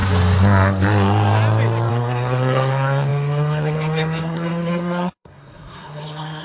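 Rally car engine accelerating hard, its pitch rising steadily for about five seconds before the sound cuts off suddenly. After the cut, another engine runs quieter and steadier.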